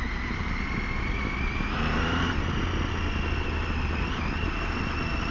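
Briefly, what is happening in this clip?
Triumph Tiger 800's three-cylinder engine running steadily at low speed.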